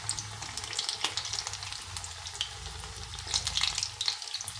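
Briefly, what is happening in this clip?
Besan-battered green chilies deep-frying in hot oil in an iron kadai.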